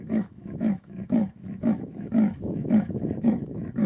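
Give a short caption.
Female leopard giving her territorial call, the rasping 'sawing' call.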